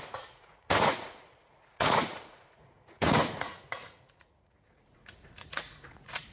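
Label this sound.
shotgun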